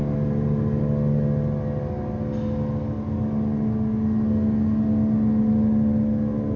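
A Thyssen Dover hydraulic freight elevator's dry-type power unit, electric motor and pump, running steadily as the car rises. It is a steady hum made of several tones, whose pitch shifts slightly a few times.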